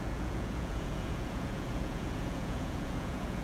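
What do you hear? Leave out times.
Cockpit noise of a Mistral ultralight in flight: its four-stroke Renault Kwid car engine running steadily under a loud rush of air over the canopy.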